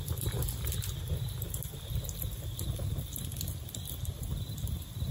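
Wood fire burning in a stone fire ring, crackling with scattered small pops over a steady low rumble.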